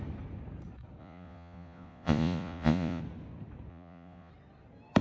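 Aerial firework shells bursting overhead: two sharp bangs about half a second apart a little after two seconds in, and another near the end, each followed by a rolling, fading rumble.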